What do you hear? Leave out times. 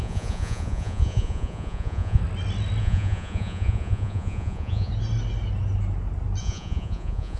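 Birds calling now and then, in short series of chirpy notes, over a low steady outdoor rumble.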